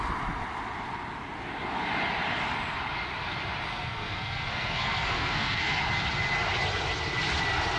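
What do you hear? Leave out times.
Airbus A320-200 twin jet engines on final approach passing close overhead.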